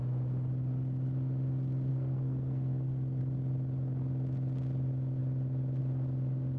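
Light aircraft's piston engine and propeller running at steady takeoff power, a constant low drone heard from inside the cabin during the takeoff roll and climb.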